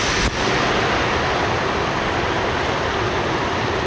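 Heavy rain pouring down in a steady hiss, with a short click about half a second in.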